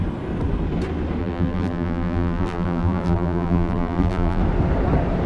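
A boat's outboard motor running steadily, a low hum under water and wind noise, with a few light clicks scattered through it.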